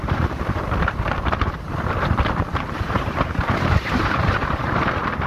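Storm surf on the North Sea crashing and washing in foam over the shore and a slipway, in a continuous roar, with strong gusty wind buffeting the microphone.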